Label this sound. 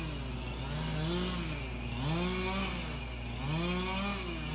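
chainsaw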